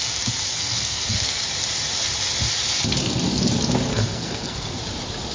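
Sausages, sweet potato slices and mushrooms sizzling in a frying pan as chopsticks turn them. About two and a half seconds in, this gives way to quieter tap water running through a stainless steel colander into the sink.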